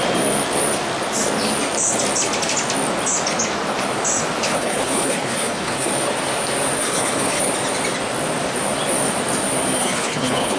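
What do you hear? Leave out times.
A crowd of rufous and Anna's hummingbirds at a feeder: a steady buzzing hum of many wings, like a swarm of bees.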